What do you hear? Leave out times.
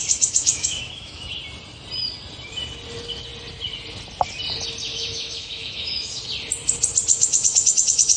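Songbird singing from a bird video played on a television.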